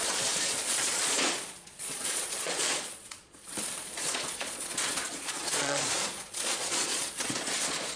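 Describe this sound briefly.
Clear plastic wrapping being pulled and crinkled off a lamp base by hand: a dense crackling rustle.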